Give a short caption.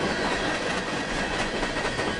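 Ballast cars of a freight train rolling past on steel rails: steady wheel-on-rail noise with a thin high wheel squeal.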